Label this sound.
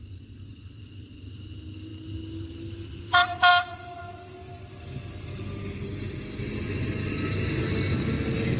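train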